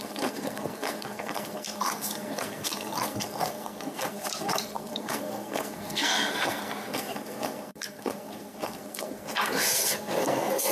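Close-miked eating sounds: chewing, and chopsticks and tongs clicking against bowls and dishes, with longer slurps of kalguksu noodles about halfway through and again near the end.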